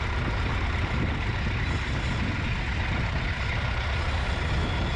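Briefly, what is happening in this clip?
Vintage International tractor engine running steadily under load as it pulls a mounted plough through stubble.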